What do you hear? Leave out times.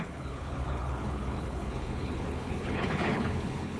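Heavy engine rumble, as of trucks and machinery, swelling several times.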